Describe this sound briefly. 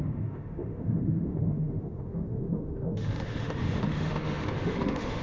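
Dark, dense drone from a post-rock/ambient track: a rumbling wall of noise heavy in the low end. Its high end is gradually muffled, as if a filter were closing.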